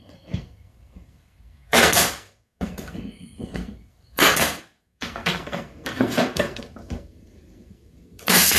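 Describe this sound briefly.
Pneumatic 1/4-inch crown stapler driving staples into a particle board drawer bottom.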